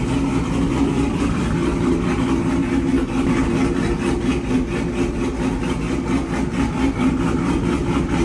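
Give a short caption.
Cammed LS V8 of a single-cab GMC Sierra idling steadily.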